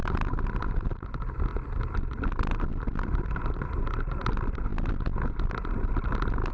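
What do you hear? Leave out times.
Riding noise picked up by a mountain bike's action camera: a steady low wind rumble on the microphone, with constant small rattles and clicks from the bike jolting over dirt and gravel.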